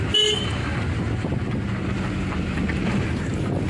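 Road and engine noise inside a moving car's cabin, a steady low rumble, with a short car-horn beep about a third of a second in.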